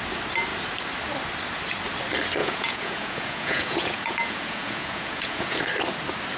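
Someone eating sweet potato starch jelly in a sour-spicy broth: short slurps from a ceramic spoon and the spoon clinking against a ceramic bowl, coming in small clusters every second or two.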